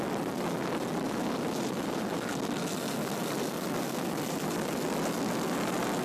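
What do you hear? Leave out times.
1952 Jaguar XK120's 3.4-litre twin-cam straight-six running hard on a race track, a loud, steady engine note heard from on board the car.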